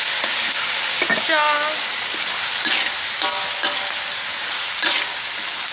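Metal ladle stirring and scraping chili-paste sauce in a steel wok over a fire: a steady sizzle with repeated clinks of the ladle against the wok.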